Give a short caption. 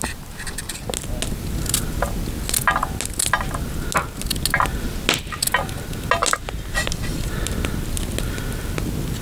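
Knife cutting a raw carrot held over a small metal camping pan, the pieces dropping into it: a run of irregular sharp clicks and snaps.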